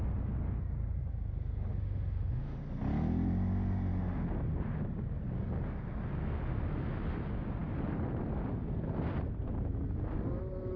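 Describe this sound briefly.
CFMOTO CForce 625 ATV's single-cylinder engine running at speed, under heavy wind rushing on the microphone.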